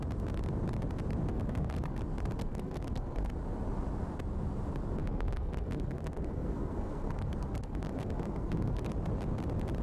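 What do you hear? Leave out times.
Steady wind rushing over the microphone of a motorcycle cruising at highway speed, with the bike's engine and tyre noise blended underneath.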